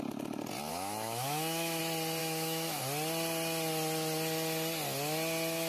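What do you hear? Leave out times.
Two-stroke chainsaw running at high revs while cutting through wood.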